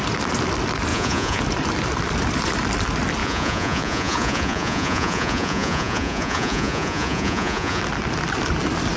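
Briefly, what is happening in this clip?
Steady rain falling, with many small, sharp drip ticks scattered through it.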